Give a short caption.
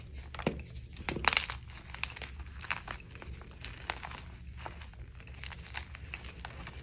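Blocks of dyed gym chalk crushed and crumbled by hand in a plastic tub: a continuous, irregular run of soft crunches and crumbling, with sharper cracks now and then as pieces break.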